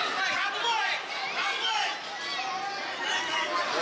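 Spectators and coaches shouting over one another, many voices at once with no single clear speaker, urging on the wrestlers in a youth wrestling bout.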